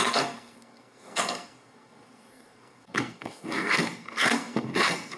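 Depth adjustment of a Milwaukee M18 Fuel rear-handle circular saw being worked by hand: short sliding, rubbing strokes of the shoe and lever, two near the start and a quicker run of about five from about three seconds in. It moves freely without hanging up.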